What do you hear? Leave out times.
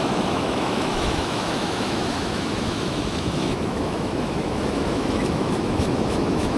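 Ocean surf breaking and washing up over the sand at the water's edge: a steady rushing wash.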